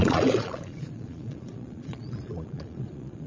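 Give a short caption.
A hooked rohu thrashing at the water's surface in the shallows.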